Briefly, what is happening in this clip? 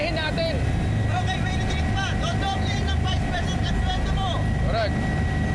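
Helicopter cabin noise: a steady low rumble of engine and rotor with a faint steady whine, and a voice talking over it.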